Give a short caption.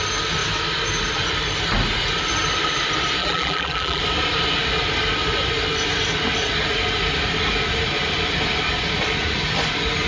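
Narrow-gauge steam locomotive Lyn hissing steam as it pulls away with its train.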